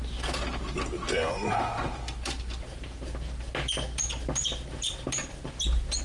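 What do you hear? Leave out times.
Small metal clicks and light, tinny pings from hand tools working a copper ground wire inside a metal breaker panel.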